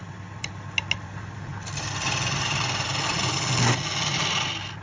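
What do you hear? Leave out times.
Turning chisel cutting a spinning wooden spindle on a lathe.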